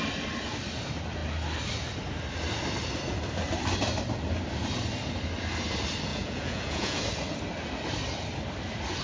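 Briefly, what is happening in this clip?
Double-stack intermodal freight train's container well cars passing close by: a steady rumble of steel wheels on rail, with a regular clickety-clack as the wheels cross rail joints.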